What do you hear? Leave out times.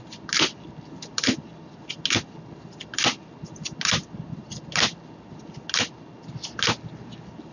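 Rigid plastic toploaders holding trading cards clicking against each other as they are flipped through one at a time.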